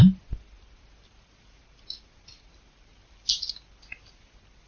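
Scattered keystrokes on a computer keyboard, typing a command a few keys at a time, with a brief low thump near the start.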